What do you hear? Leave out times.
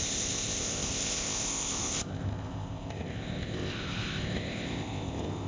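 Pressure washer spraying water up through a wheeled undercarriage cleaner's nozzles: a steady hiss of spray over the machine's running drone.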